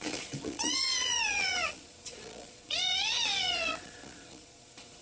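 A 4.5-week-old Balinese kitten meows twice. Each call is high-pitched, lasts about a second, and rises then falls in pitch.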